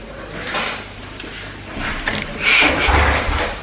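Soft sucking and slurping noises from eating a jelly straw: a couple of short ones, then a longer one about three seconds in.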